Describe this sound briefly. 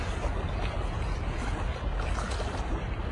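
Sea water washing gently against rocks.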